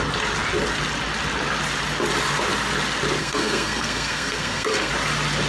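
Chicken and vegetables sizzling in a wok while a spoon stirs them, scraping through the food, with about four sharp knocks of the spoon against the wok.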